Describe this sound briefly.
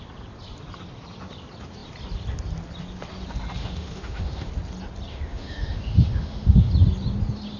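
A puppy and a Belgian Shepherd dog playing.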